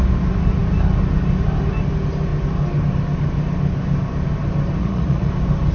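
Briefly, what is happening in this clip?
A road vehicle's engine idling while stopped, a steady low rumble.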